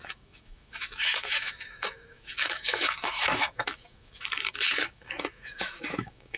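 Pages of a picture book being turned and handled: a string of papery rustles and swishes, with one sharp tap a little past halfway.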